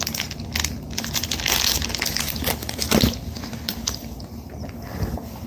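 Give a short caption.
Thin plastic wrapper crinkling and being crumpled in the hands.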